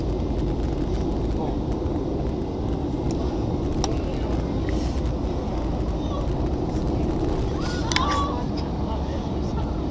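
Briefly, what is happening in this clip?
Steady roar of jet engines and rushing air inside the cabin of an Airbus A320-family airliner climbing after takeoff.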